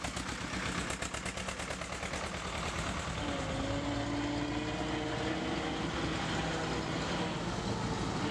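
Bizon Z056 Super combine harvester's six-cylinder diesel engine running as the combine drives past close by, with a steady whine joining in about three and a half seconds in. At the start, the quick firing pulses of a passing tractor's engine fade out.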